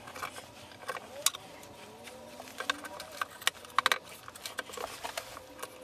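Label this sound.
power tool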